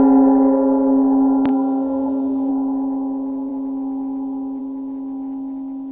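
A 49 cm hand-engraved Nepalese gong ringing out after a soft-mallet stroke: a strong low hum with many higher overtones, slowly fading. A faint click about one and a half seconds in.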